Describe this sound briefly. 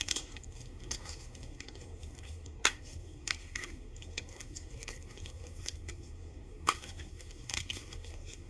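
Hands crushing dry, crunchy dyed powder blocks in a bowl: irregular sharp crunches and crumbly crackles as the blocks break apart and the fragments are squeezed, over a steady low hum.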